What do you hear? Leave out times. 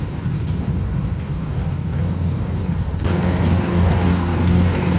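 Kubota DC-105X combine harvester's diesel engine and threshing machinery running steadily under load as it cuts and threshes lodged rice.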